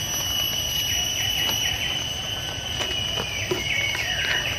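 Night-time forest insects trilling steadily in two constant high-pitched tones, with a few faint short chirps in the second half.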